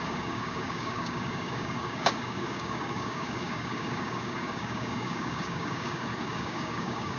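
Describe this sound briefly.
Chicken franks simmering in a skillet of bubbling water: a steady hiss.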